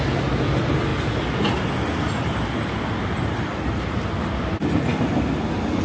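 Midtown Manhattan street traffic: a steady, dense rumble of passing vehicles.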